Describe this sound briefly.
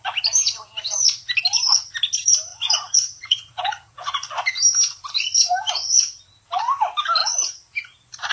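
Baby capuchin monkey chirping and squeaking in quick strings of high, mostly falling twitters, with short breaks between them: its excited greeting calls to its owner.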